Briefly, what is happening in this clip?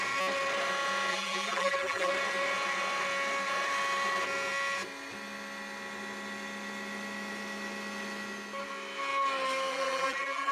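High-speed spindle of a desktop CNC engraving machine running with a steady whine as its bit cuts lettering into a plate.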